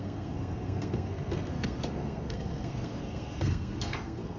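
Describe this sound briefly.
Steady low mechanical rumble of the food truck's kitchen equipment, with scattered light clicks and knocks of utensils and topping containers at a stainless pizza prep table.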